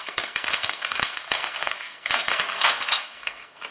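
Bubble wrap popping under a gaming chair's caster wheel as it is rolled over the sheet: quick crackling runs of sharp pops in several bursts, thinning out near the end.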